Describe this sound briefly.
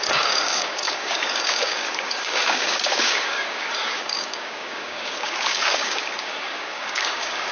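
A hooked pink salmon thrashing at the surface of a shallow river in several sharp splashes, over the steady rush of the current.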